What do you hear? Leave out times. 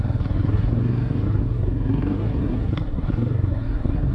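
ATV engine running under way, loud and continuous, its pitch rising and falling as the throttle changes.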